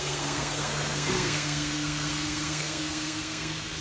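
Outdoor street ambience in the rain: a constant hiss of rain and traffic under a steady low mechanical hum. The hum dips slightly in pitch about half a second in and stops just before the end.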